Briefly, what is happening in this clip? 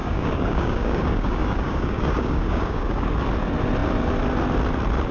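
Steady wind and road noise from a moving Honda Africa Twin motorcycle, with its parallel-twin engine running underneath.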